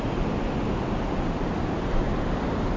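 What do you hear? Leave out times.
Ocean surf breaking and washing in a steady rushing noise.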